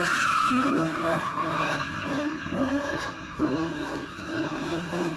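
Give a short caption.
A car drifting with its tires squealing.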